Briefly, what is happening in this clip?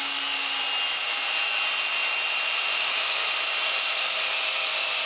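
Electric drill spinning a bronze bore brush on a cleaning rod inside the barrel of a Lee-Enfield No4 Mk1 rifle, scrubbing out softened fouling.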